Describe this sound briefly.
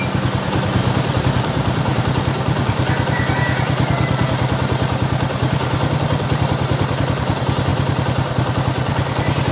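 Small vehicle engine idling steadily: a low, even hum with a rapid regular beat.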